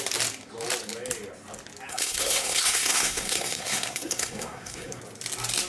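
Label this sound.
card pack wrapper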